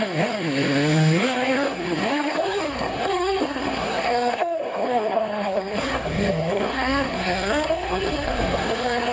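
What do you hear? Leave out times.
Radio-controlled car's motor running close to the microphone, its pitch sweeping up and falling back many times as the throttle is worked, and settling to a steady tone between bursts.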